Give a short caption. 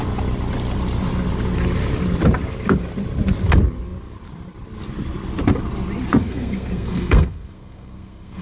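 A car engine idling steadily, with several sharp knocks and scrapes as snow is cleared off the car's window glass.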